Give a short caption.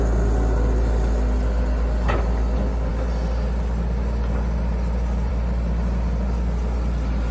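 Cat 311 tracked excavator's diesel engine running steadily under load while the machine works.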